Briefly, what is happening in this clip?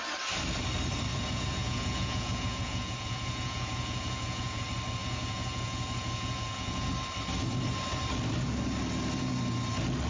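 1998 Chevy van's 5.7-litre V8 running from inside the cab with the engine cover off.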